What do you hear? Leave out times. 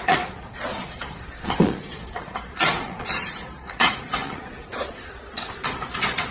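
Clear plastic seed trays clicking and rattling against the wire fronts of canary cages as they are lifted off and hooked back on, in scattered sharp knocks with quieter handling noise between.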